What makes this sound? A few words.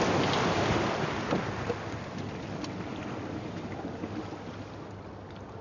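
water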